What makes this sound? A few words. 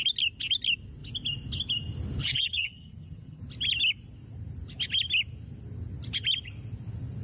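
bulbul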